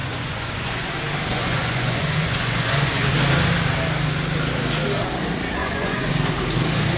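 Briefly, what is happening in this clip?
Busy street-market ambience: a motorcycle engine running and passing close by, over the chatter of many voices.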